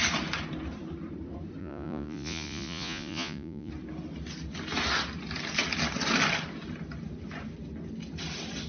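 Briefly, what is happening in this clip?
Gift-wrapping paper being ripped and crumpled off a cardboard box, in irregular bouts of tearing and rustling over a steady low hum.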